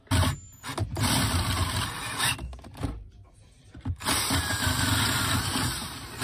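Cordless drill with a twist bit drilling holes for a shifter mount into the car's floor: two short blips of the trigger, then two longer runs of the drill cutting, the second the longer.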